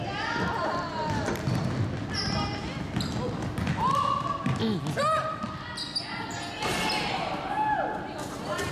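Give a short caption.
Basketball dribbling and bouncing on a hardwood gym floor during play, with voices of players and spectators calling and chattering throughout. It all echoes in the large gymnasium.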